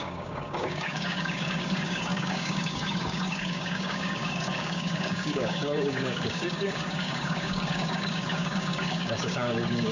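Intercooler coolant circulating through the open reservoir tank while the electric pump runs: a steady rushing and churning of liquid with a low hum under it, starting about half a second in as the cap comes off. It is the fill-and-bleed of the supercharger's intercooler loop, the tank filling as coolant pushes through.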